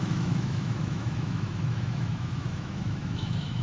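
A steady low motor rumble, with a brief high-pitched squeal near the end.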